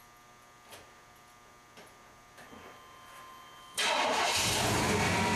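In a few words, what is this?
car engine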